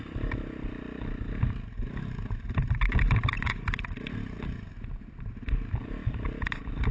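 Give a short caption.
Yamaha YZ450F dirt bike's four-stroke single-cylinder engine revving under load up a steep rocky climb, rising and falling in surges with the throttle.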